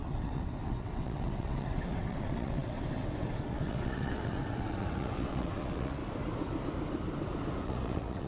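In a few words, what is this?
diesel locomotive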